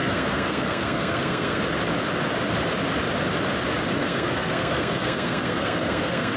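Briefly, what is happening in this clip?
Small waterfall and stream rushing steadily into a pool, a continuous even roar of white water.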